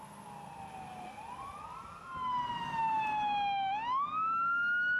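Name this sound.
fire engine siren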